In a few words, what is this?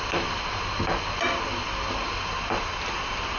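stirring spoon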